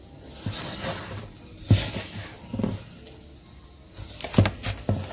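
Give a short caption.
A rubber spatula stirring flour and water into a shaggy dough in a stainless steel mixing bowl.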